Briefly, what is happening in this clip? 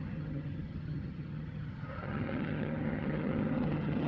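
Twin General Electric F110 turbofans of a Boeing F-15QA fighter jet passing overhead in a high-performance display: a loud, crackling jet rumble.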